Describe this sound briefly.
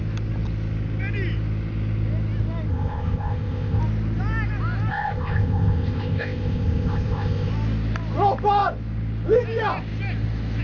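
Voices shouting and calling across a football pitch during play.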